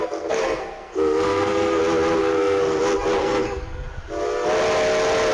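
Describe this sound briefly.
Steam locomotive chime whistles, from Strasburg No. 89 and the engine beside it, blowing a long series of blasts with short gaps between them. Each blast sounds several notes at once.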